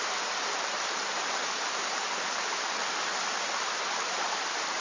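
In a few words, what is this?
stream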